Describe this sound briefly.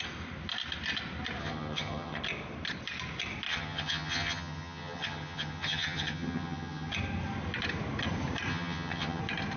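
Small metal parts clicking and clinking as they are handled and fitted by hand on a bag sealing machine, over a steady machine-room hum.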